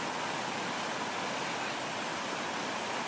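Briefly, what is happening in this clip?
Steady rushing of a fast-flowing, muddy river in flood, its churning current making an even, unbroken noise.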